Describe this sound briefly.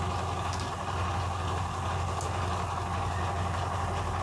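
A steady low hum of background noise, unchanging throughout.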